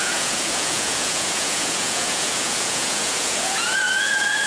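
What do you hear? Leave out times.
Waterfall pouring into a rock pool, a steady rush of falling water.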